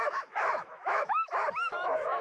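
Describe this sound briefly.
A pack of sled dogs barking, yipping and whining all at once in a constant, overlapping din, the noise of a team excited and waiting to run.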